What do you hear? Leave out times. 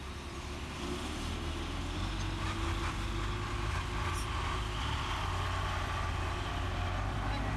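Belarus MTZ farm tractor's diesel engine running steadily.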